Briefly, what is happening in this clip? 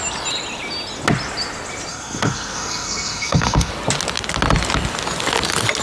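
Chopping.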